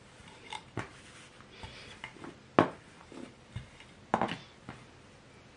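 Hands and a plastic rolling pin working bread dough flat on a wooden board: scattered soft knocks and taps, the loudest about two and a half and four and a half seconds in.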